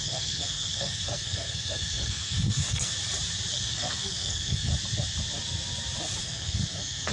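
A steady, high-pitched insect chorus drones throughout over a low, uneven rumble that swells near the end. A couple of faint clicks sound in between.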